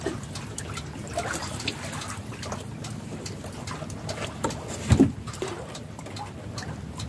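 Water lapping and trickling against a small boat's hull over a steady low rumble, with scattered small handling clicks and one louder thump about four and a half seconds in.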